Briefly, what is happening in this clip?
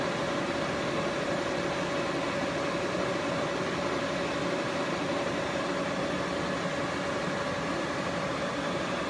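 76-inch Bullard vertical turret lathe running.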